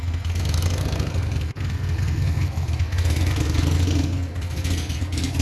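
Harley-Davidson V-twin motorcycle engine running loud and steady, with a deep low rumble.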